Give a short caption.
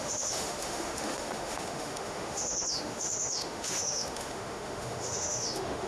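A small songbird calling from nearby foliage: about a dozen short, high, fast runs of falling notes, some coming in quick succession of two or three.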